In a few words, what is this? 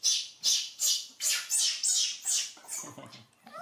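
monkey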